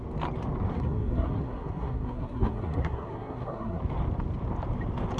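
Wind buffeting the microphone aboard a small sailboat drifting with its sails eased, with water moving against the hull and a few light knocks.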